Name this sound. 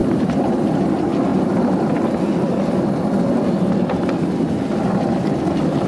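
steam locomotive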